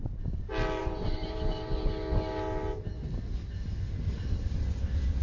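Amtrak P42 diesel locomotive's air horn sounding one long chord of about two seconds. The horn is followed by the low rumble of the train's bi-level Superliner cars rolling past close by, with wind on the microphone.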